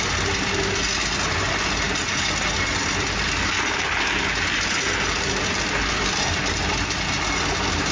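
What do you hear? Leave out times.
Tube ice tumbling out of a tube ice machine's outlet chute and clattering into a plastic tub during the harvest, in several louder surges, over the steady hum of the running machine.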